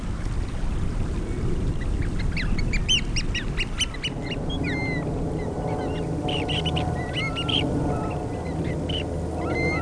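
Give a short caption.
Waterbirds calling.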